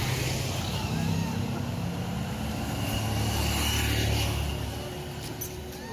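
Road traffic: a motor vehicle's engine running past on the road, a low drone that swells to its loudest about three and a half to four and a half seconds in and then fades away.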